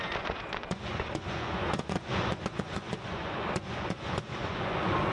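Aerial fireworks going off: a string of sharp bangs and crackling pops at irregular intervals, thickest about two seconds in, with a thin falling whistle fading out at the very start.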